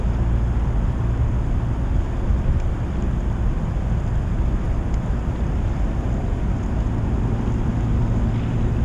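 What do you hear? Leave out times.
Steady low rumble of wind buffeting a kayak-mounted action camera's microphone.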